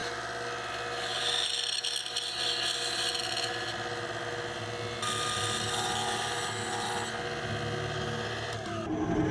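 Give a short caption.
Bandsaw running steadily, its blade cutting a small wooden lure blank in a series of short passes. The cuts come as separate bursts over the saw's steady running.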